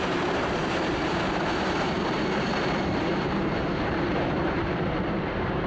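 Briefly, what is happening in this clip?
Airbus A340-300's four CFM56 jet engines at takeoff power as the airliner climbs away, a loud steady rumble whose higher hiss gradually fades as it recedes.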